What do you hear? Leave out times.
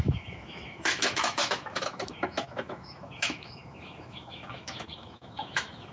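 Irregular sharp clicks and light metallic taps of small screws and a hand tool being handled while the front end of a motorcycle is put back together.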